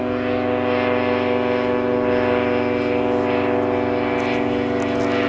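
Earthstar Laughing Gull ultralight in flight overhead: its single-cylinder two-stroke Rotax 277 engine and propeller make a steady, even drone that holds its pitch.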